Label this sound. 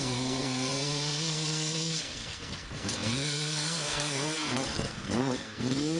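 dirt bike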